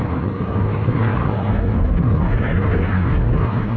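A steady low rumble with a faint wavering hum. A few faint high chirps come in the middle.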